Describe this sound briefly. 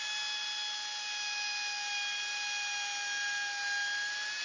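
Electric plunge router running at full speed as it cuts along the edge of a wooden panel, a steady high whine.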